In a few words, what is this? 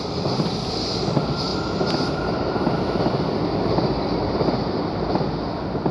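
train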